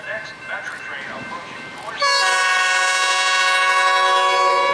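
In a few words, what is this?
train horn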